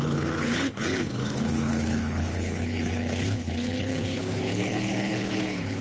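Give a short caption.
A 1,500-horsepower competition monster truck's supercharged V8 revving hard, its pitch climbing and dropping again and again with the throttle as the truck drives over the dirt course.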